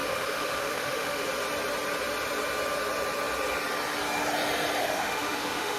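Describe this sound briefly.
Handheld hair dryer running steadily: a rush of air with a steady motor hum and whine, swelling a little now and then as it is moved about the hair.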